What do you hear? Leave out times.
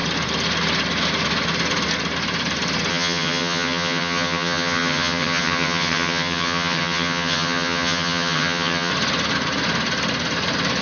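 Dronningborg 1250 combine harvester running steadily while harvesting grain, its engine and threshing machinery making a constant loud drone.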